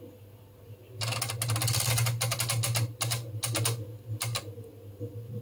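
Stepper motor and gear train of a 1970 Mettler TM15 temperature display turning its mechanical counter wheels. A fast run of clicks over a low motor hum lasts about two seconds, then a few separate clicks as the counter advances and settles.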